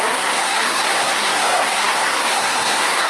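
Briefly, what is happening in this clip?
Steady loud rush of water from a FlowRider surf simulator: a thin sheet of water pumped at speed up over its sloped riding surface.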